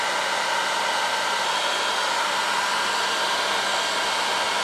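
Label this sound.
heat gun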